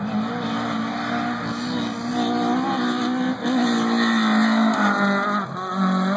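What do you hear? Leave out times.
Volkswagen Golf V Kit Car rally car approaching at full throttle and passing by, its engine pitch climbing and dropping in steps as it shifts through the gears.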